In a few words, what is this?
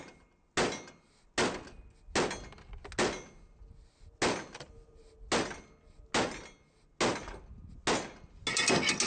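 hammer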